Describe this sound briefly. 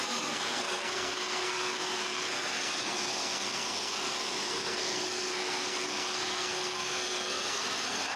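Vacuum cleaner running steadily with a constant hum.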